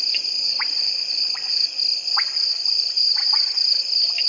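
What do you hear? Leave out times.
Night chorus of frogs and insects.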